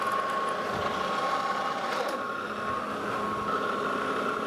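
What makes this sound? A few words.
metal lathe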